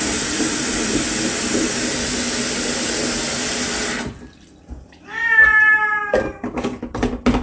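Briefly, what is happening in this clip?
Kitchen tap running into a large plastic water jug as it is rinsed and filled.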